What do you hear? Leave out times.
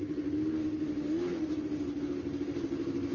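Quad bike (ATV) engine running while riding over sand, its steady note dipping and rising again and again as the throttle is eased and opened.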